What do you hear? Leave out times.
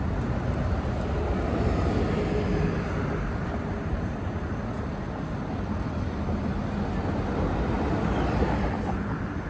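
City street traffic: cars, taxis and a box truck driving past a crosswalk, a steady mix of engine rumble and tyre noise.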